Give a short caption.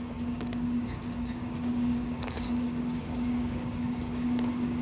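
Diesel locomotive running, heard from inside the cab: a steady droning hum over the low rumble of the train rolling along the track.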